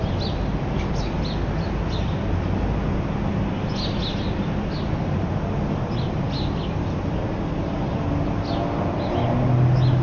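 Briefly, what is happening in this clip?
Steady hiss of a hotel ventilation system with small birds chirping in short, scattered calls.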